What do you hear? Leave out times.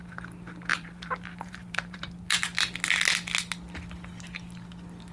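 King crab leg shell being cracked and picked apart by hand: scattered clicks and snaps.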